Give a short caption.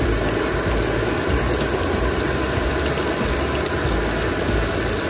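Onion rings and thyme sizzling in hot vegetable oil in a steel frying pan.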